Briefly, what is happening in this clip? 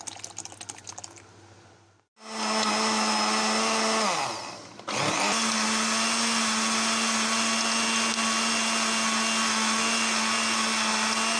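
Electric blender grinding cooked, stoned plums in their liquid.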